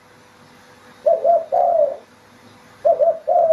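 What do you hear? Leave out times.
Spotted dove cooing.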